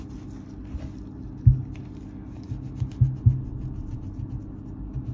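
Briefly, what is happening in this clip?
Hands rubbing and scratching at a phone during repair work, a fine, continuous scratchy sound over a steady low hum.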